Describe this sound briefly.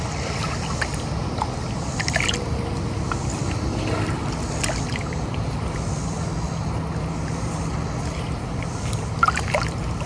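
Lake water lapping against shoreline rocks: a steady low wash with a few brief splashes as small waves slap the stones.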